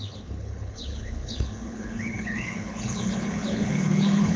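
Small birds chirping in short repeated descending notes, with a brief warbling phrase about two seconds in, over a low street rumble. A car engine hum comes in about three seconds in and grows steadily louder as a vehicle approaches.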